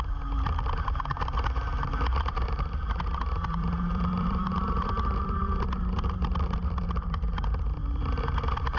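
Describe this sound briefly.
Racing go-kart engine heard onboard at speed.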